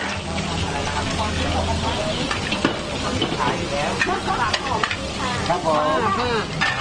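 Food sizzling in hot oil on a large shallow street-stall frying pan, with a metal spatula and ladle scraping and clicking against the pan as the batter and bean sprouts are turned. A steady low hum runs underneath.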